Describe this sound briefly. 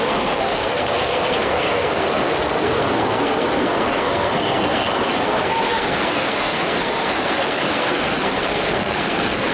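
A passenger train running, heard from on board.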